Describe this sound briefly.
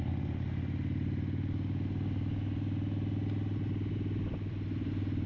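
Harley-Davidson Sportster's V-twin engine running on the move at town speed, its note climbing as it accelerates.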